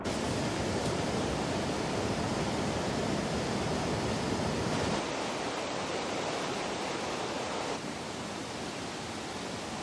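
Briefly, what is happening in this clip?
Steady rushing outdoor noise of wind and running water on the microphone. Its tone and loudness change abruptly several times as one shot cuts to the next.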